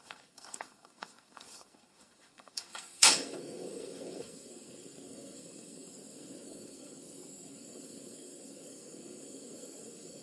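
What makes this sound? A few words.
frying tofu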